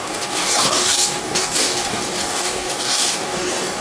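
A hand rubbing oil over parchment paper on a metal sheet pan: repeated rustling, swishing strokes of the paper, with a faint steady hum underneath.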